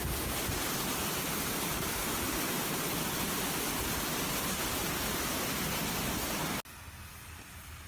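Steady rush of whitewater tumbling over rocks in a small river cascade. It cuts off abruptly about six and a half seconds in, leaving a faint outdoor hiss.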